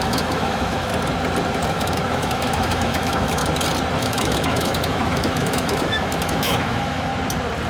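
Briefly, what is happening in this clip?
Hyundai Robex 450LC-7A crawler excavator travelling on its steel tracks: the diesel engine runs steadily under a steady high whine, with sharp clanks from the tracks now and then.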